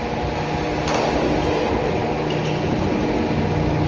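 A machine running steadily with a low, even hum, broken by two sharp clicks, one about a second in and one near the end.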